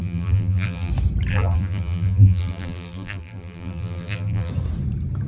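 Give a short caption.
Water sloshing and trickling around a hand holding a striped bass in shallow water as it is released.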